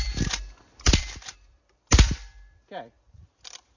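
A Henry Classic lever-action .22 rimfire rifle firing three shots about a second apart, the lever worked between shots. After the hits comes a light ringing from the steel targets.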